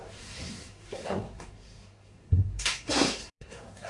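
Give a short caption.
A whiteboard being wiped clean in quick, irregular rubbing strokes, faint.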